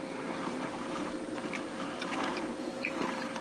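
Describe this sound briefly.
Small electric motor of a rotating display turntable running with a steady hum, with a few faint ticks.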